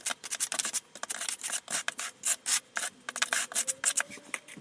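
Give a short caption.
Steel trowel scraping and spreading polymer-modified thinset mortar across a drywall backsplash in quick, repeated strokes, combing it into ridges for setting glass tile.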